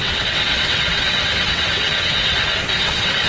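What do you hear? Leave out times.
SB7 spirit box sweeping through radio stations, putting out a steady hiss of static.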